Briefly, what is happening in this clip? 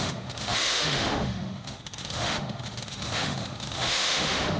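Twin supercharged V8 engines of a drag car running.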